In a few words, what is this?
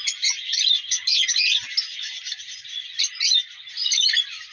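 lovebird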